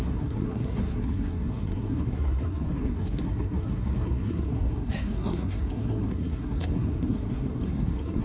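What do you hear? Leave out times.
Loud, steady low rumble of a car driving at road speed, heard from inside the cabin: tyre and engine noise, with occasional faint clicks.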